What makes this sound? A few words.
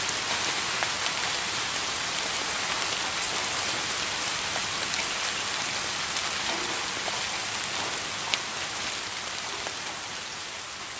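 rain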